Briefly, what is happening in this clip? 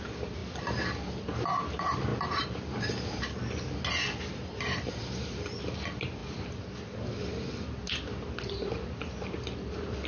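Metal fork and knife clinking and scraping against a glass plate in scattered sharp clicks.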